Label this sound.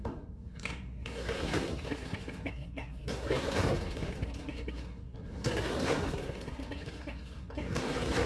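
lawn mower engine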